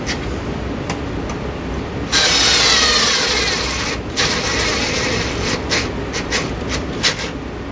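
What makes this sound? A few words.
power screwdriver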